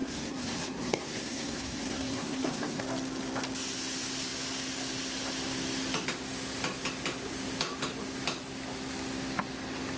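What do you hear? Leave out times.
Fried rice sizzling in a wok over a gas flame while a wooden spatula stirs it, scraping and clicking against the pan many times. A steady low hum runs underneath.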